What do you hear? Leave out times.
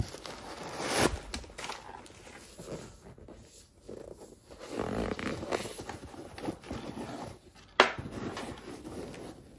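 Shoebox being unboxed by hand: packaging paper rustling and crinkling and cardboard scraping in irregular bursts.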